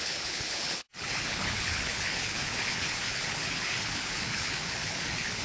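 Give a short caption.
Fountain jets spraying and splashing down into their pools: a steady, rain-like rushing hiss.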